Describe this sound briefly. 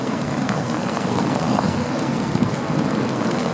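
Wind blowing steadily across a field of long dry grass: a continuous rushing noise with a few faint ticks.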